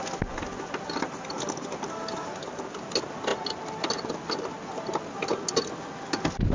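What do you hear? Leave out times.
A screwdriver driving brass screws into the aluminum flange of a fuel tank's filler neck: scattered small metallic clicks and taps as the screws are turned and handled.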